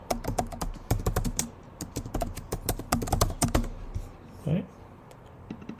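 Typing on a computer keyboard: a quick run of key clicks for about three and a half seconds, then a few scattered keystrokes.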